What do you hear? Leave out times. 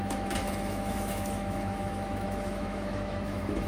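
Steady hum of bakery machinery running in a commercial kitchen, with a few sharp knocks and clatters of trays and utensils.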